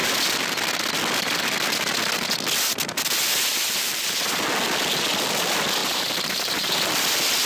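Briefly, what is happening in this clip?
Steady rush of wind on the microphone of a Champion bass boat running at speed across the water, with its Mercury outboard motor running beneath.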